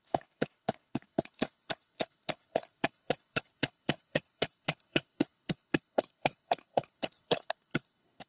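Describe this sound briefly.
Spice paste of ginger and garlic being pounded with a pestle.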